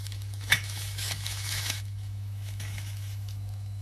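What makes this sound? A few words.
Geiger counter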